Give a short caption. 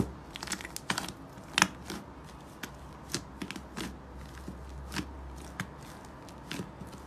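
White fluffy slime with small foam beads being pulled apart, kneaded and pressed by hand in a plastic tub, giving an irregular run of sharp crackles and pops.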